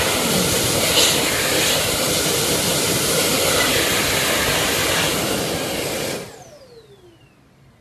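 Dyson Airblade hand dryer blowing a loud, steady rush of air over a hand. About six seconds in it shuts off as the hand is withdrawn, and the motor's whine falls in pitch as it spins down.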